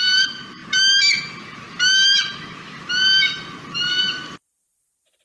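Steller's sea eagle calling: five short, high calls about a second apart, each rising slightly in pitch.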